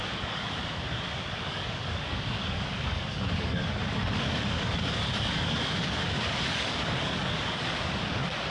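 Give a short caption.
Pacific surf breaking and washing over a rocky shore, with wind buffeting the microphone.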